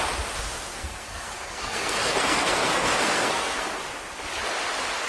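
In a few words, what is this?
ocean waves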